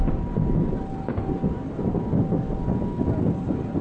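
Distant aerial fireworks shells bursting: a few sharp cracks, the clearest about a second in, over a continuous low rumble of booms. A faint two-note tone alternates in the background.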